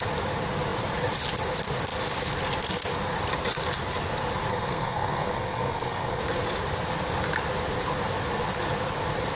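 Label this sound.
dry leaves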